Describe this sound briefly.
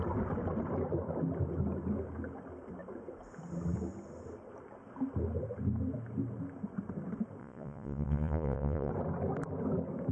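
Scuba regulator breathing underwater.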